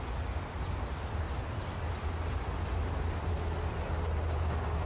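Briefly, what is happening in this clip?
Outdoor background of a steady low rumble, with faint rustling and a click or two as litter is picked through by hand on dry ground.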